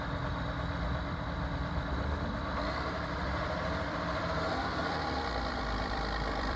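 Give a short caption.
Belarus 1221 tractor's six-cylinder turbo diesel running hard under a pulling load in deep mud.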